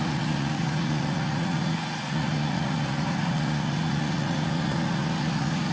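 Powermix Alpha plastering machine running: a steady mechanical hum from its motor and pump, which dips briefly about two seconds in.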